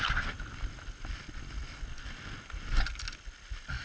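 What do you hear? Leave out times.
Handling and walking noise on a body-worn action camera: footsteps in snow and clothing brushing against the camera housing, heard as irregular knocks and rustles with a low rumble, thinning out for a while mid-way and thickening again later.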